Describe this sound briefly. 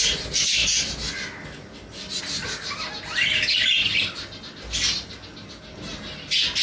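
Caged budgies and cockatiels chirping and chattering in bursts.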